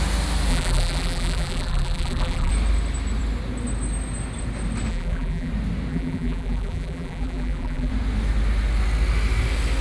Zhongshan Bridge, Hualien City - The traffic sounds
Leading to the port, There are a lot of big trucks appear, Sony PCM D50 + Soundman OKM II
Hualian City, Hualien County, Taiwan, 5 November 2013, 14:27